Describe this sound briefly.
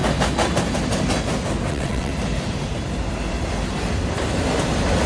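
Freight train cars rolling past.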